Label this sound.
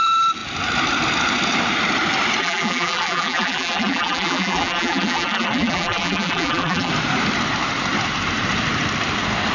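miniature train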